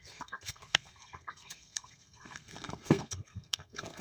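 A chicken clucking in short, scattered calls, mixed with sharp little clicks.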